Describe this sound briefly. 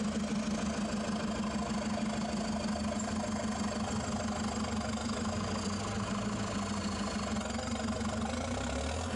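Avia trial truck's diesel engine working hard over steep off-road ground.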